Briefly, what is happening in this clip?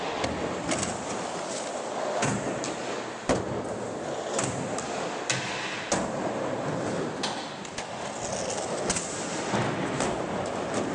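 Skateboard wheels rolling over wooden ramps, broken by many sharp, irregular clacks of boards popping, landing and hitting ledges and rails.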